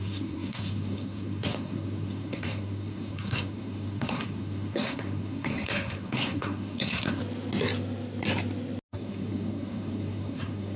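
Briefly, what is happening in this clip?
Light clicks and taps of a ceramic plate and gloved hands handling seasoned flour and a raw fish fillet, over a steady low hum.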